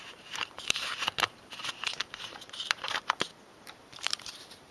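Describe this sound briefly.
Irregular crackling and crinkling with many sharp clicks, like plastic or packing material being handled.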